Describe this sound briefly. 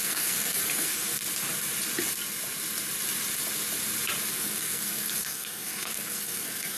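Steady hiss with scattered light clicks and taps as wooden chopsticks, a plastic tray of shirasu and an aluminium mess tin are handled.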